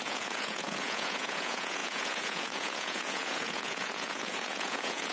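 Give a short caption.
Steady rain falling, an even hiss throughout.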